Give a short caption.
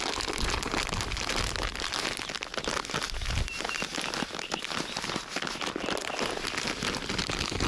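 Plastic bait packaging crinkling and rustling as carp groundbait ingredients are handled and mixed.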